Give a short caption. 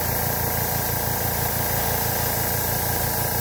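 Gravity-feed airbrush spraying paint: a steady hiss of air with a low hum beneath it, in three passes.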